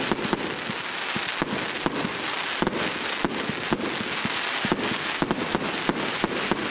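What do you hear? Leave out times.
A firework battery firing, its shells bursting into crackling golden stars.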